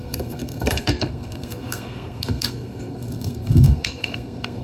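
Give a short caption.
Small clicks, taps and scraping from a miniature tube cutter and bench vise being handled while a thin tube is cut.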